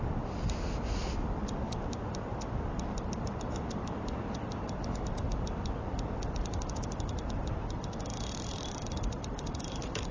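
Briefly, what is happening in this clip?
Fixed-spool fishing reel ticking in a fast even rhythm, the ticks quickening, as a hooked carp is played on light gear. Low wind rumble on the microphone.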